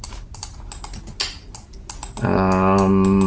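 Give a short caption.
Scattered clicks of a computer mouse and keyboard.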